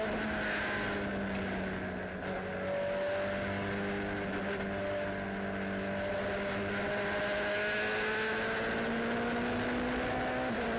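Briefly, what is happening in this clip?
Ferrari F430 GT2 race car's V8 engine heard from inside the cockpit at racing speed, its pitch climbing and stepping back down with gear changes several times.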